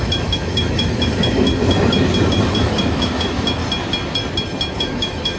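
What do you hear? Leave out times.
Freight train of flat wagons with steel-coil cradles rumbling steadily past a level crossing. Over it, the crossing's warning bell rings rapidly and without a break.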